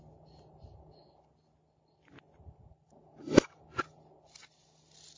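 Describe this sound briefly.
Hard plastic toy containers being handled.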